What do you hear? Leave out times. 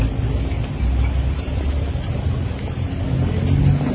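A loud low rumble that rises and falls, with a steady hum running through it.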